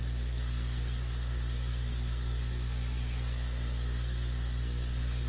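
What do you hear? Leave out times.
Steady low electrical hum with a faint hiss underneath, unchanging throughout: mains hum and noise picked up by the recording's microphone chain.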